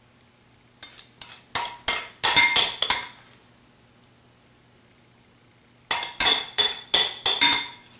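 Metal spoon clinking against a ceramic dish while scooping meat filling, in two quick runs of taps, about a second in and again about six seconds in, each clink ringing briefly.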